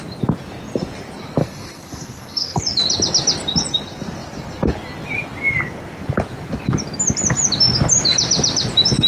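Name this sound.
songbird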